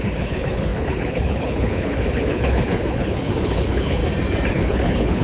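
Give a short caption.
Freight train of tank cars and covered hoppers rolling past, its wheels running steadily on the rails.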